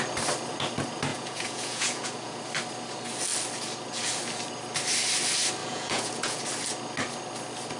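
Hands handling bread dough on a flour-dusted, cloth-covered table: scattered light taps, with short stretches of soft rubbing in the middle as a dough ball is picked up and pressed flat by hand.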